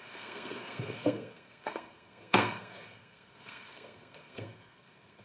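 Cardboard shipping box and bubble wrap being handled: a crinkly rustle as the wrapped package is pulled out, then several soft knocks of the box, the loudest about two and a half seconds in.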